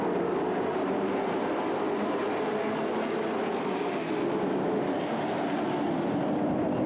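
Engines of a pack of dirt-track race trucks running at racing speed, a steady loud din that swells as one truck passes close about four seconds in.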